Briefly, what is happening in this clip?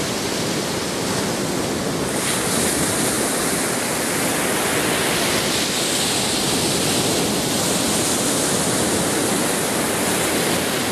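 Ocean surf breaking and washing up the beach.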